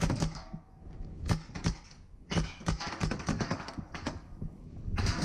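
Paintball markers firing in rapid strings of sharp pops, in several bursts: about a third of half a second in, around two and a half seconds in, and near the end.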